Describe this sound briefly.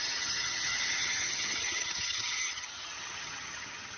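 Electric power tool running steadily on a metal workpiece, with a loud hissing, high-pitched grind.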